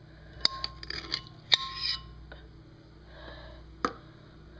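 Kitchenware being handled: about five sharp knocks and clinks, two of them ringing briefly like glass, with scraping in between.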